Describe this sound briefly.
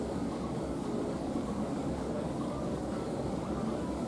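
Steady drone of a Scania K360iB coach cruising at highway speed: engine and tyre noise heard inside the cabin.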